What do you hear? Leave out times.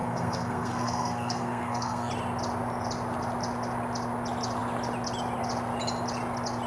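Virginia rails calling.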